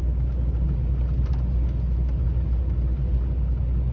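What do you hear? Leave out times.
Steady low drone of a vehicle's engine and road noise heard from inside the cab while cruising on a highway, with a constant hum.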